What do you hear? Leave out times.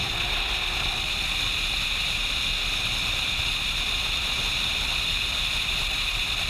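Wind rushing over a motorcycle-mounted camera at road speed, a steady loud rumble and hiss.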